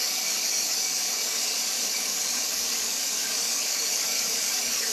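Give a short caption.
Shires Rubberwell high-level toilet cistern refilling.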